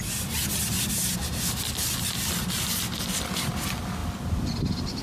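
Rapid rubbing and scraping handling noise from the fishing pole and tackle being worked, a dense run of short strokes that stops about four seconds in.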